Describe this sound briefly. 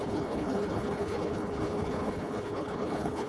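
Train ride on a Plymouth switcher and caboose moving slowly along the track: a steady running noise with a held whine that drifts slightly in pitch, and wheel and rail noise beneath it.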